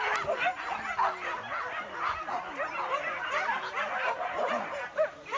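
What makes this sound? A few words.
dog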